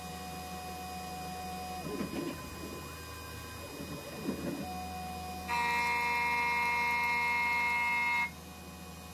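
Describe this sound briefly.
CNC-converted X2 mini mill facing an aluminium block. The spindle runs steadily while the stepper motors hold a steady whine through each feed pass.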